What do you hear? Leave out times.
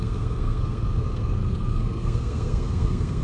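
Steady low rumble of wind and tyre noise from a bicycle on the move, with a thin steady whine and a few light clicks.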